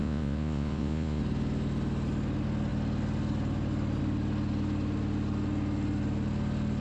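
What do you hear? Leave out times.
Two-cylinder engine of a 30 hp Pasquali 425 compact 4x4 tractor running at a steady speed while pulling a plough.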